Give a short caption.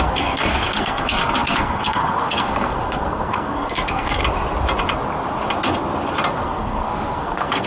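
Irregular metal clicks and ticks of hand tightening on the tension-held clamp mounts of a Prime Design rear-door ladder.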